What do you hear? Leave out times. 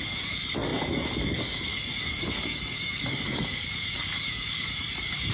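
Steady night chorus of insects, a continuous high trilling at two pitches.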